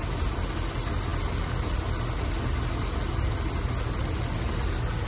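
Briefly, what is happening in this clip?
Mercedes-Benz GL550's 5.5-litre V8 idling steadily under the open hood, run after a thermostat replacement to check that the new thermostat opens and the coolant temperature is right.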